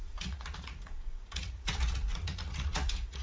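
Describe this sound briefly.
Typing on a computer keyboard: quick runs of key clicks.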